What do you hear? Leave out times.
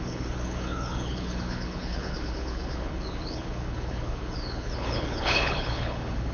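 Small birds chirping.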